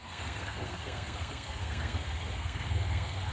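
A low, steady rumble of wind buffeting the microphone outdoors, starting after a brief dropout in the sound just after the start.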